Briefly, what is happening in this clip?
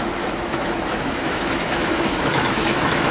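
A rake of Hornby OO gauge HAA hopper wagons running along model track.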